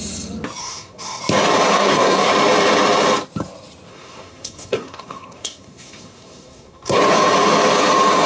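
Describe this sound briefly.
Handheld gas blowtorch flame hissing steadily while it heats a seized, corroded air-con pump bolt, in two stretches.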